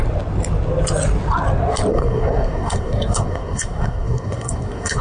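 Close-up chewing of grilled meat, with sharp, crisp clicks and crunches coming irregularly, a few each second.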